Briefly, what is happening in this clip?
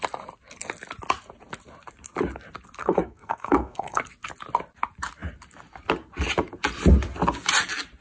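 A dog crunching and chewing a crumbly cookie close to the microphone.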